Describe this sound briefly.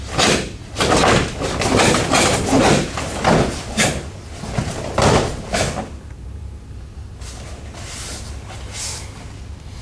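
Sharp cracks of a karate gi snapping with fast strikes and bare feet slapping and stamping on foam mats during a karate kata.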